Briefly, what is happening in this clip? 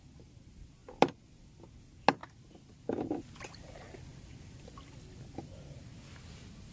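Machete blade chopping against a wooden plank.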